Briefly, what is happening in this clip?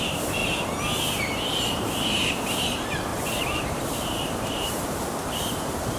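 Outdoor ambience.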